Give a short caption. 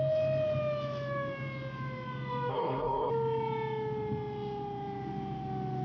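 Open-pit mine shift-change siren holding a steady wail.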